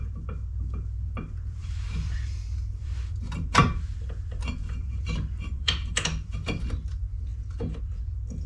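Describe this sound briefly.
Metal clinks, taps and knocks of tools and brake parts being handled while a brake caliper bracket is refitted.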